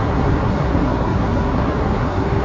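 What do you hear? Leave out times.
Steady cabin noise of a Boeing 787-8 at cruise: an even rush of airflow and engine noise.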